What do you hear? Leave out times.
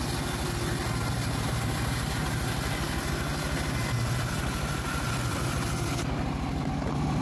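Homemade bandsaw mill running as its blade rips lengthwise through an old teak beam.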